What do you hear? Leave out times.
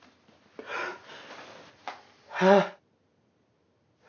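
A man crying quietly.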